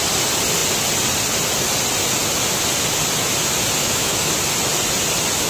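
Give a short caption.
A waterfall: water pouring over rock ledges, a steady, even rushing.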